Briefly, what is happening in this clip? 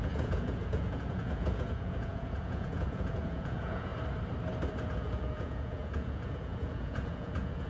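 Kintetsu electric local train running along the line, heard from inside the front cab: a steady rumble of wheels on rails.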